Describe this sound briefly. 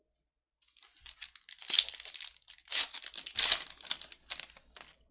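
Foil trading-card pack wrapper torn open and crinkled.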